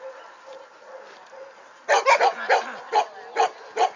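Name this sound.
dog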